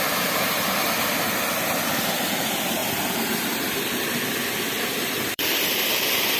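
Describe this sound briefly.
Waterfall on a creek, a continuous even rush of falling water.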